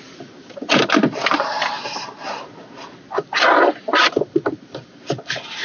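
Handling noise of a wiring cable being fed through an open dashboard switch-panel opening: irregular scraping and rubbing against plastic trim, with several sharp clicks and knocks.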